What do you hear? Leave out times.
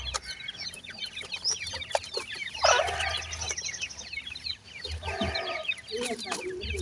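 Grey francolins, adults with chicks, calling continually: a stream of fast, high chick cheeps with lower calls now and then. A few sharp taps stand out above them.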